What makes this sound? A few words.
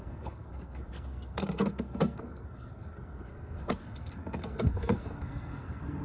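screwdriver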